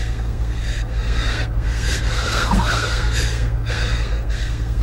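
A person breathing heavily, with audible rushes of breath about once a second over a low steady hum.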